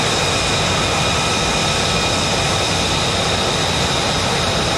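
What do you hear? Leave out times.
F-35A Lightning II's Pratt & Whitney F135 turbofan running steadily at low taxi power: a continuous rushing roar with steady high-pitched whining tones.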